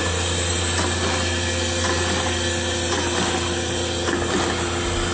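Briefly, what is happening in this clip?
Wahli SO paper feeder running.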